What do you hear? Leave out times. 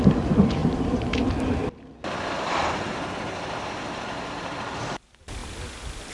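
Outdoor ambient noise, a steady rumbling hiss. It changes abruptly several times as the shots cut.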